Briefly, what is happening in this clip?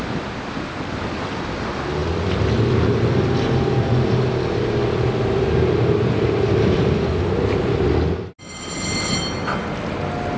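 Engine of the Wakato ferry boat Dai-18 Wakato Maru running, with water rushing past the hull.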